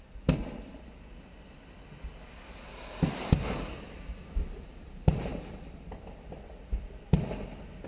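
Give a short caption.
Aerial fireworks shells bursting in the sky.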